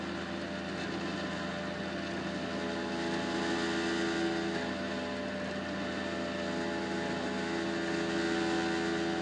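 A tow truck's engine runs steadily while its winch cable drags a Jeep stuck in mud. The note rises and gets louder twice, about three seconds in and near the end, as the load comes on.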